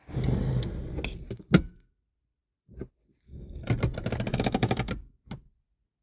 Sound effects > Vehicles
Car seat sliding along rail; Slow, dirty sliding of metal, repeated mechanical clicking. Recorded on the Samsung Galaxy Z Flip 3. Minor noise reduction has been applied in Audacity. The car used is a 2006 Mazda 6A.